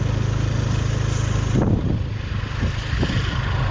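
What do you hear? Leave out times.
Small motorbike engine running under way, with wind rumbling on the microphone.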